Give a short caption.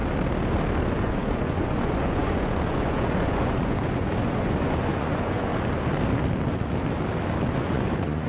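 Propeller-driven light aircraft's engine running steadily, mixed with wind rushing over the microphone.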